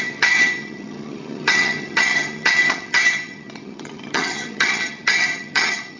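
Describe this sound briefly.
Hand hammer striking red-hot 3/8-inch square mild steel on an anvil to forge a point.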